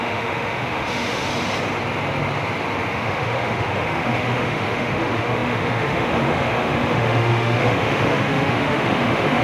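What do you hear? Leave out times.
Volvo B11R double-decker bus's diesel engine running as the bus drives slowly past and away.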